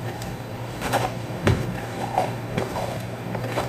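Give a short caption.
Plastic spatula spreading grout over broken mirror pieces: faint, scattered scrapes and clicks of the blade on the glass.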